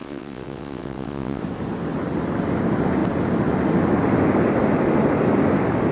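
Rushing sea ambience of wind and waves, a steady noise that swells slowly through the middle and eases near the end.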